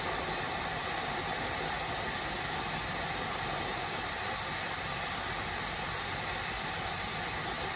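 Steady rush of air from the dashboard vents of a 2008 BMW X5 with the climate-control blower running, over the low hum of its N62 4.8-litre V8 idling.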